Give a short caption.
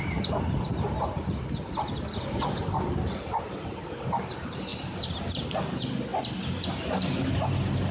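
Domestic chicks peeping in a rapid string of short, high, downward-sliding peeps, with a mother hen's low clucks among them.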